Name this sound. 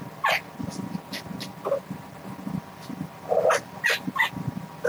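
cat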